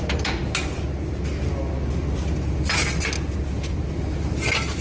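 Sharp metallic clinks of a hand tool against the steel brake rigging of a VL10 electric locomotive, in small groups: a few just after the start, two around three seconds, one near the end. Under them is a steady low hum.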